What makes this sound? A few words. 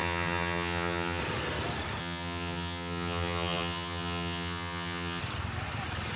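motorbike engine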